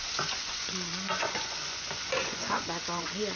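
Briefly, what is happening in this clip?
Ground beef and Italian sausage sizzling in an electric skillet while a metal fork chops and turns the meat, with frequent sharp clicks and scrapes of the fork against the pan.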